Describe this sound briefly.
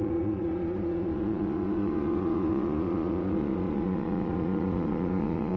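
6-71 Detroit Diesel two-stroke inline-six pulling a GMC Brigadier truck down the road, heard from inside the cab. The engine note sags slowly.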